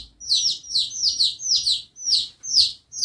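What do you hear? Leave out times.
Baby chicks peeping without pause.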